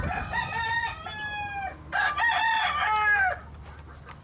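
White Kelso gamecock roosters crowing: two long crows, one after the other, ending about three and a half seconds in.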